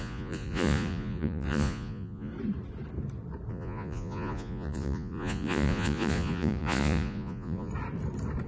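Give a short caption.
Commercial lever lockset worked by hand: the levers turned and the spring latchbolt snapping in and out, in irregular clusters of sharp metallic clicks and clacks.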